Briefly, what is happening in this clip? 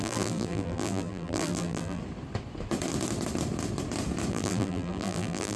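Aerial fireworks display.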